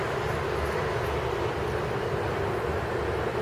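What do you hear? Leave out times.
Steady background rumble with a constant hum.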